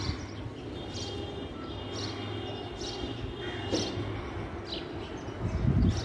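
Birds chirping repeatedly over steady outdoor background noise, with a few low bumps near the end.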